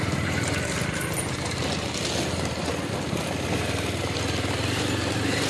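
Motorcycle engine running with a steady note while riding, with wind and tyre noise over a dirt and gravel road.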